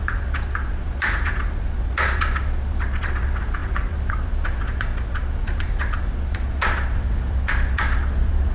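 Typing on a computer keyboard: irregular keystroke clicks, with a few louder strokes among them, over a steady low electrical hum.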